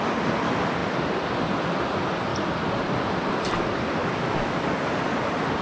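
Mountain stream running steadily over rocks and riffles, an even rushing of water, with one brief click a little past halfway.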